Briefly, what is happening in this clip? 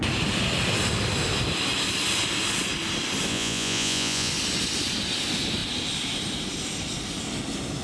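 McDonnell Douglas MD-83 jet airliner climbing out after takeoff, its rear-mounted Pratt & Whitney JT8D turbofans at full power, a loud deep rumble that slowly fades.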